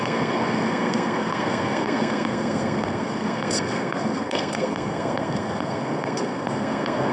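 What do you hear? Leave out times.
Outdoor tennis court ambience: faint, distant voices over a steady background hiss, with scattered sharp clicks.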